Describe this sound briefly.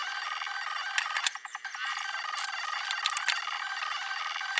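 Metal tool and cable lug clicks and rattles as copper lugs are fitted to heavy battery cable and worked in a crimping tool, over a steady high-pitched hum.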